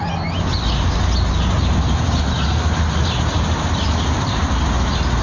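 Outdoor ambience: a steady low rumble with small birds chirping again and again at a high pitch. A last whimper from a wolf pup fades in the first half second.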